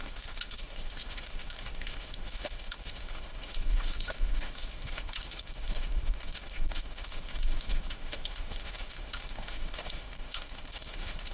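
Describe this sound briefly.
Water dripping in a cave of icicles and seeping spring water: many separate drops falling at an irregular pace over a faint hiss.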